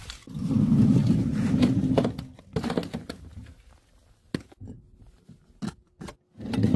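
Objects dropped from a height crashing onto a tiled floor one after another: a glass bottle breaking, then several more impacts and clatters. The drops are separated by short, quieter gaps.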